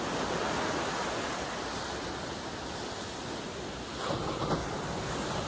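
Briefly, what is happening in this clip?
Ocean surf washing and breaking against a rocky shore.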